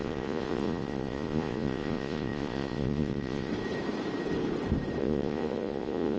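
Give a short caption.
Mil Mi-17 helicopter's rotors and twin turboshaft engines running as it flies low and comes in to land.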